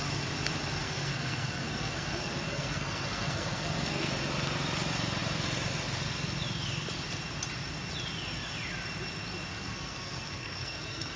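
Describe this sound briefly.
Steady low outdoor rumble with a few faint, short high chirps over it.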